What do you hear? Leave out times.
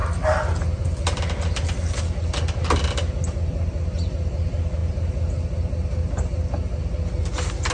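A vehicle engine idling, a steady low rumble with an even pulse.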